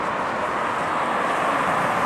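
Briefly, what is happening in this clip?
Steady road traffic noise from passing cars, tyres on tarmac.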